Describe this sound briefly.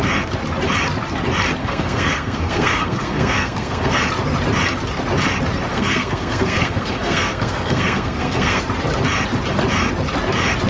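Belt-driven metal shaper cutting.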